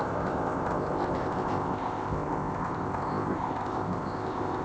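Steady outdoor background rumble with no clear single source, and a few faint, short high chirps.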